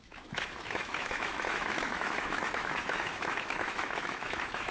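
Crowd applause: many hands clapping together, swelling in over the first second, holding steady, then starting to fade near the end.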